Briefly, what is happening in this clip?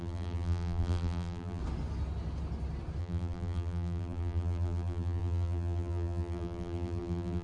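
Volvo B7RLE single-deck bus under way, heard from inside: the six-cylinder diesel engine drones steadily, with whines that rise as it pulls away and a few knocks and rattles from the body.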